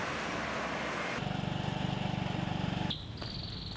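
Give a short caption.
Road traffic noise.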